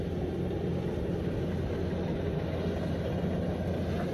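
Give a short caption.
Kubota DC-105X combine harvester's diesel engine running steadily as the machine cuts and threshes rice, a continuous drone that grows louder as it comes closer.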